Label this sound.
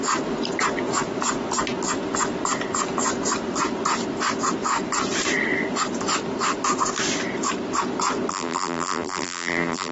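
coloured pencil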